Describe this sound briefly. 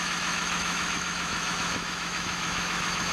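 Diesel engine of a 2018 Hino 258 tow truck idling steadily, an even hum that holds the same pitch.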